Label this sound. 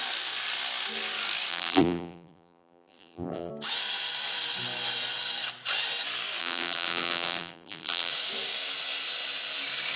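electric ratchet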